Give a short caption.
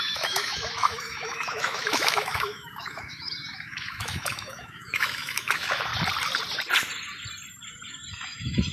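Birds chirping and calling on and on around a reedy lakeshore.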